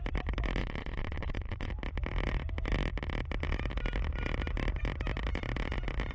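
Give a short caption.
A dirt-track race car running steadily at speed, heard from a camera mounted on the car itself: constant engine and road noise with crackling rattles and buffeting on the microphone.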